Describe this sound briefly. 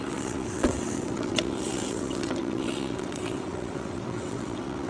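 A motorbike engine running steadily, with a few sharp clicks over it.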